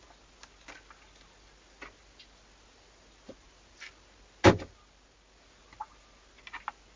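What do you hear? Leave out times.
Scattered light clicks and taps of a filleting knife and hands working fish on a cutting board.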